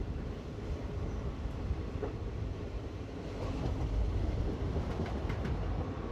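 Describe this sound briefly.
Indian Railways express train running on the track, heard from on board.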